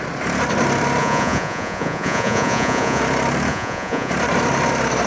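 Mahindra 265 DI tractor's diesel engine running hard under load, its note surging and easing about every two seconds as the stuck tractor strains to pull free.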